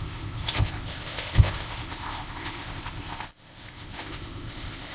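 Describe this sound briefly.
Clear plastic wrapping crinkling and rustling as it is pulled off a new cabin air filter, with a run of small handling clicks.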